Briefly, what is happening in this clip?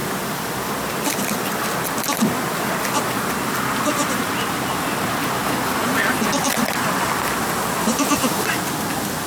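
Goats with a few short bleats, amid many scattered sharp clicks and rustles.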